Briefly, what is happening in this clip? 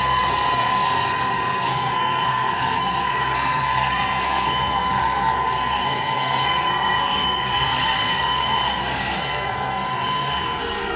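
Workshop machinery running steadily with a continuous metallic whine made of several steady tones.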